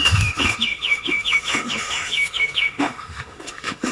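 A small bird calling in a rapid series of about a dozen short, evenly repeated high notes, starting about half a second in and stopping about three seconds in. Under it, scattered rustling and crunching of banana leaves being handled and eaten by an elephant.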